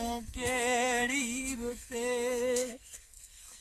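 A voice carrying a slow tune in long, wavering held notes that stops about three seconds in.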